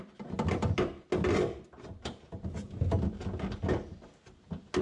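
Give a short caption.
Cordless drill boring a hole through the boat's sheet-aluminium bulkhead.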